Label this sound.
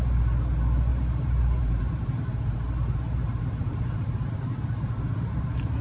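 paving machinery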